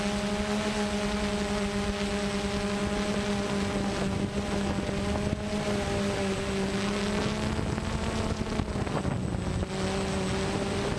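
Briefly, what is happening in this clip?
A multirotor drone's electric motors and propellers humming steadily over a rush of air.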